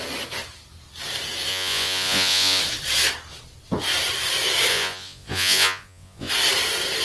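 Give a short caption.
A steel plastering knife scraping joint compound along the plasterboard wall-to-ceiling corner, smoothing the mud over the taped angle and clearing the excess.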